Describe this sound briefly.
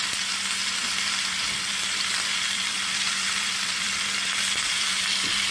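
Chuck roast searing in oil in a hot nonstick braiser, sizzling steadily, with a faint steady low hum underneath.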